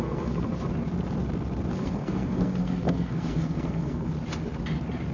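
Car running along a road heard from inside the cabin: a steady low engine and road hum, with a few light knocks in the second half.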